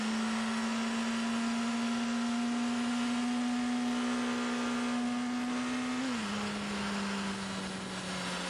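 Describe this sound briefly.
Honda CBR Fireblade's inline-four engine heard from onboard at track speed, its pitch climbing under acceleration and falling away as the throttle closes.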